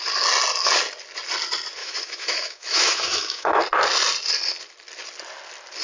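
A plastic bag worn over a hand crinkles as it kneads a stiff minced-meat kofta mixture in a bowl. Two sharp knocks come close together a little past halfway.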